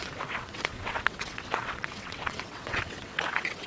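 Footsteps of a person walking, a couple of steps a second.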